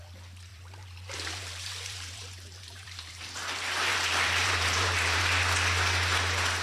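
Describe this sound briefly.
Congregation applauding a baptism by immersion.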